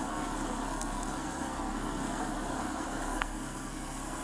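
A Lamborghini Huracán's engine idling steadily, heard through a police body camera's microphone beside the driver's door.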